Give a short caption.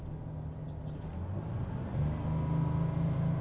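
Inside a moving city bus: a steady low engine and road drone.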